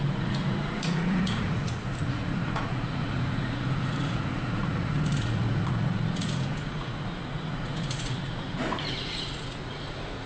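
Small knife cutting raw potato into strips in the hand, with scattered light clicks and taps at irregular intervals as it cuts and pieces drop onto a steel plate. A steady low hum runs underneath.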